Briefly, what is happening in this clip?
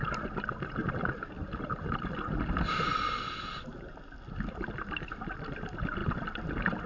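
Scuba regulator breathing heard underwater.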